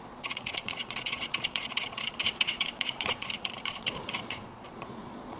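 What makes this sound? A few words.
small parts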